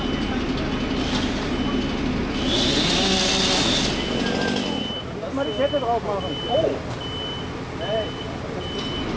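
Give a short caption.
A heavy fire-service truck's engine running steadily, with a high warning beep repeating at an even pace throughout.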